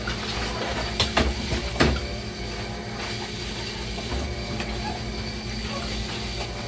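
Hinged plastic-and-metal front panel of a dialysis machine being swung shut and pressed home by hand: three sharp clicks and knocks about a second and a half to one and a half seconds in, then light handling noises, over a steady low hum.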